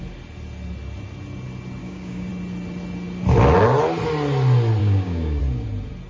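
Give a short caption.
Exhaust of a 2006 Hyundai Tiburon.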